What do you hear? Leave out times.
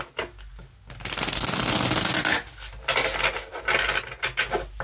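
A deck of tarot cards being shuffled by hand: scattered card taps and flicks.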